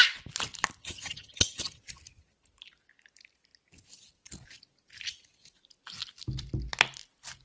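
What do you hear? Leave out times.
Crunching and crackling of makeup being crushed and crumbled by hand over a glass dish, in several bursts.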